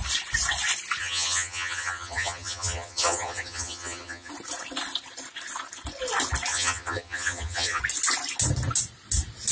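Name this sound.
pouring water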